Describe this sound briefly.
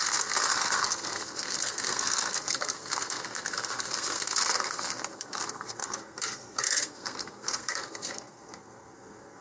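Thin clear plastic bag crinkling and rustling with many small crackles as hands pull it open and slide the model rocket parts out.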